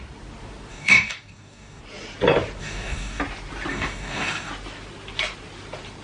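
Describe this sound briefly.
Tile adhesive being scraped out of a plastic bucket and spread onto the back of a clay brick slip with a spreader, in irregular scrapes and taps.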